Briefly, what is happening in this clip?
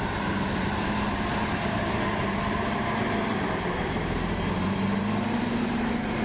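Heavy earthmoving machine's diesel engine running hard, its pitch rising and falling again and again as it revs under load.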